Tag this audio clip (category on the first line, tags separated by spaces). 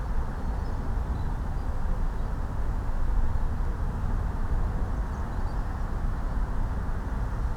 Soundscapes > Nature
alice-holt-forest field-recording meadow natural-soundscape phenological-recording soundscape